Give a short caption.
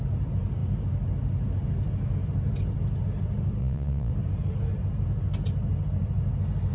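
Steady low rumble inside a train's driver's cab, with a few faint clicks now and then.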